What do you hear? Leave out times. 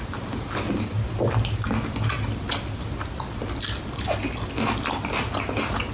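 Close-up mouth sounds of a person eating goat trotters (mutton paya) with rice: chewing and biting, with many short, irregular clicks and small crunches.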